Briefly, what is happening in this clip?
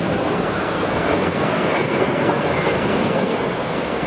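VR red-and-white electric commuter train passing close on a curve, its wheels clattering over the rails.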